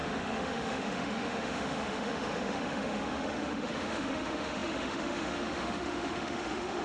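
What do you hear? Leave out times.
Royal Navy AgustaWestland Merlin helicopter landing, its rotors and turbine engines loud and steady.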